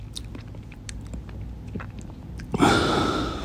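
Mostly quiet, with faint mouth clicks from the commentator close to the microphone and, about two and a half seconds in, a short breath into the microphone that fades away in under a second.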